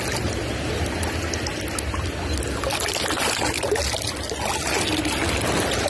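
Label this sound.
water splashing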